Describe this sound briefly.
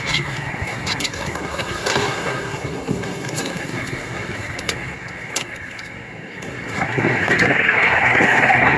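Fishing boat's engine running steadily under wind and water noise, with a few sharp knocks on the hull.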